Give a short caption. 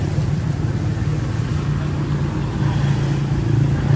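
A motor vehicle engine running steadily with a low hum.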